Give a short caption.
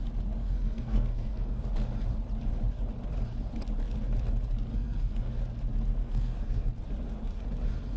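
Steady low rumble of wind and bicycle tyres on a concrete path, picked up by a handlebar-mounted camera while riding.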